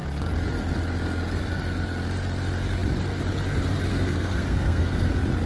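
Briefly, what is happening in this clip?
Motorcycle engine running under way, heard from the bike itself as it carries a passenger.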